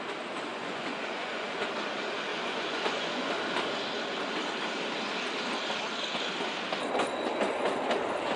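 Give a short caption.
Kalka–Shimla narrow-gauge toy train running, its wheels clattering over the rails with the steady rumble of the coaches, heard from the open side of a moving carriage.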